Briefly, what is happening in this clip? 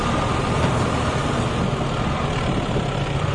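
Tractor diesel engines running steadily under the strain of pulling a stuck Swaraj 744 and its loaded trolley out of mud.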